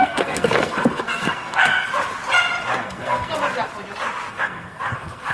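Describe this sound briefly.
Puppies yipping and whining in short, high-pitched calls while play-fighting, with scattered knocks and scrapes.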